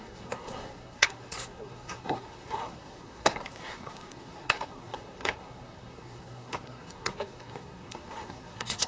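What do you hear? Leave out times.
Metal ladles and a slotted spatula clinking and scraping against a steel pan of simmering tteokbokki as it is stirred: irregular sharp clinks over a steady low hum.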